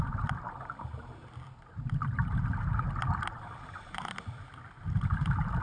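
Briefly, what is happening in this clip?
Scuba diver breathing through a regulator.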